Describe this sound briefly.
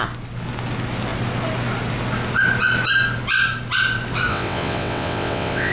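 Young puppies whining and yipping.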